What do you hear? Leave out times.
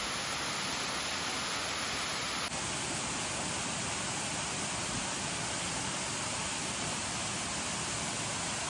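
Steady rush of water from a small waterfall and a mountain stream cascading over rocks.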